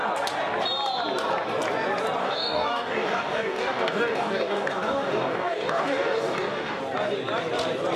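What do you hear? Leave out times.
Spectators at a football match shouting and cheering, many voices at once, rising suddenly as a goal goes in.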